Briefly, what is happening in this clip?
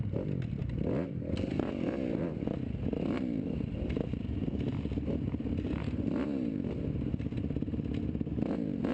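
A row of motocross bikes idling and blipping their throttles at the starting gate, several engines overlapping with pitches wavering up and down.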